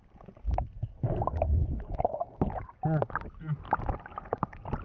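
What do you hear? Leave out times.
Water heard from an underwater action camera: muffled gurgling, bubbling and sloshing against the housing, with many small ticks and knocks, as the camera moves underwater and dips through the surface.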